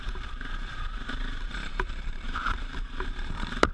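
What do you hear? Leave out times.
KTM 450 EXC dirt bike's single-cylinder four-stroke engine under way on a trail ride, revs rising and falling continually with the throttle and gear changes.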